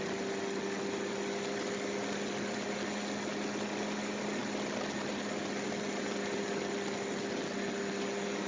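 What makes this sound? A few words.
paramotor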